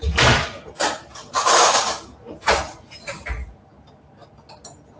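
Kitchen utensils and containers being handled: a run of about six knocks and clatters, some with a dull thud, over the first four seconds, then only a few faint ticks.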